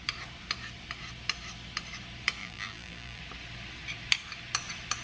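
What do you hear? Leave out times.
Kitchen cookware and utensils knocking and clinking.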